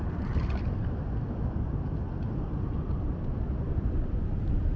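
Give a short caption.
City street traffic ambience: a steady low rumble of road traffic.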